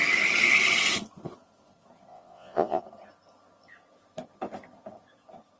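Water pouring, a steady rush about a second and a half long that stops abruptly, followed by a few faint light knocks.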